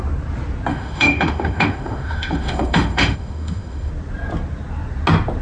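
Small metal drill-press vise being wound shut on a steel bolt by its handle screw: scattered light metallic clicks and clinks, with two sharper knocks near the end.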